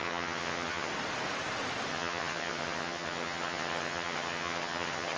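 Heavy rain falling on a corrugated sheet-metal roof and walls, a loud, steady rush of noise with no break.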